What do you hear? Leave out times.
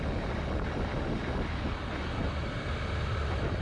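A motorcycle on the move: its engine running steadily under the rush of road and wind noise, with a strong low rumble.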